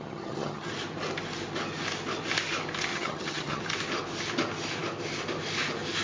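Large tailor's shears cutting through a sheet of pattern paper, a steady run of quick snips with the paper rustling, starting about half a second in.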